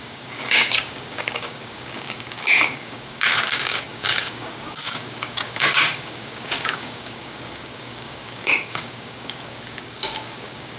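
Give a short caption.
Polystyrene model kit parts being snipped off their sprues with side cutters: about a dozen sharp snaps at irregular intervals, with a little handling of the plastic between.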